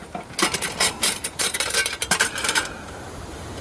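Metal panels and wire frame of a folding flatpack wood stove clinking and rattling as it is unfolded by hand: rapid metallic clicks for about two seconds, then quieter handling near the end.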